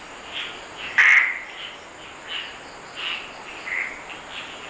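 Animal calls: short high chirps repeating roughly every three-quarters of a second over a steady high whine, with one louder, harsher call about a second in.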